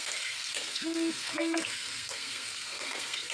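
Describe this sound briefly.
Spice seeds crackling in hot oil in a non-stick kadhai.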